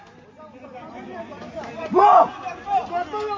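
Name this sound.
whistle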